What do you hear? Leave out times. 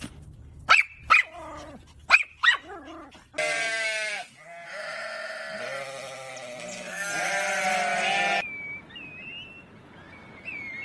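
First an animal that cannot be identified gives several short, loud cries.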